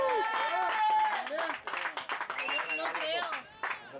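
Spectators shouting and cheering, with one long held shout early on and scattered claps, urging on a player running in for a try.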